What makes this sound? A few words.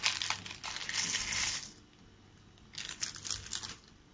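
plastic bag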